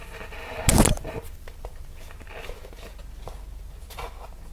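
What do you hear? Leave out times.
Waxed polyester macramé threads scratching and rustling in short, irregular strokes as they are pulled through and tightened into knots on a hardboard clipboard.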